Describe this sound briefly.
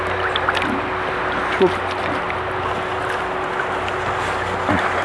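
Steady rushing of a small stream flowing over stones.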